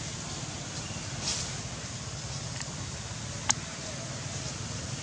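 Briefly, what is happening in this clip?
Steady low rumbling background noise.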